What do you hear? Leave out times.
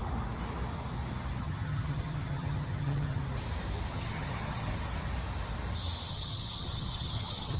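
Outdoor ambience: a steady hiss over a low rumble, with a high insect-like drone in parts. It changes abruptly a few times.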